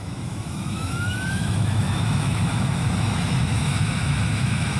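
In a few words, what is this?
jet airliner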